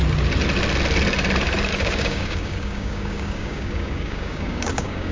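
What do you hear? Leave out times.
Industrial sewing machine stitching a cowhide leather jacket in short runs, its under-table motor humming steadily.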